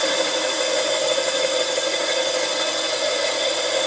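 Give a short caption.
Power drill turning a diamond hole saw through a wet concrete roof tile: a steady motor whir with the grinding of the diamond cutter in the concrete.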